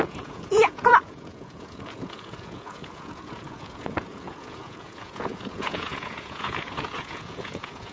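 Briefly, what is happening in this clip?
Bicycle rolling over a gravel road, pulled by two dogs, with tyre noise rising and falling.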